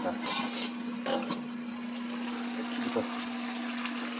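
Meat sizzling in a frying pan, with a few sharp clinks of a spoon against a metal bowl in the first second and a half, over a steady low hum.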